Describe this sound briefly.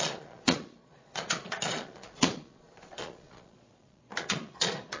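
Chiropractic adjustment on the treatment table: a series of sharp thuds and knocks, many in quick pairs, from thrusts into the patient's back.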